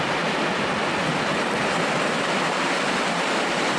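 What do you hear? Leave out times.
Small waves breaking and washing up a sandy beach, a steady surf hiss that rises and falls gently.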